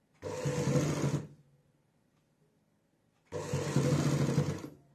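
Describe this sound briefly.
A sewing machine stitching lace onto a kurti neckline, in three short runs with brief stops between them.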